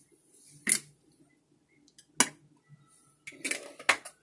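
A few short clicks and knocks from handling the plastic olive oil bottle after pouring oil into the pan: one about a second in, another about halfway, and a small cluster near the end.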